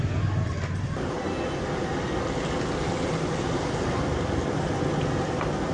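Thin batter streaming through a perforated cup into hot frying oil, sizzling steadily from about half a second in, with a couple of sharp knocks near the end.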